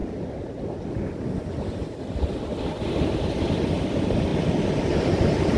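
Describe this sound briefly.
Sea waves breaking and washing up a pebble beach.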